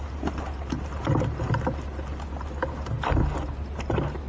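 Fish being freed from a gill net and dropping onto the floor of a wooden boat: scattered light knocks and taps on the boards, with one sharp, louder knock about three seconds in.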